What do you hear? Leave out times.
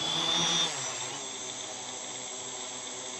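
Homemade multirotor drone's electric motors and propellers spinning on the ground, a steady whirring hum.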